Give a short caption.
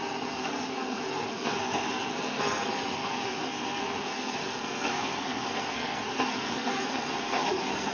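Hydraulic chopped-hay bagging baler running: its electric motor and hydraulic pump give a steady hum, with occasional light knocks.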